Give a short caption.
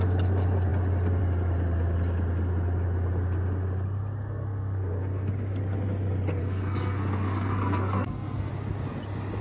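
Heavy diesel earthmoving machinery running steadily.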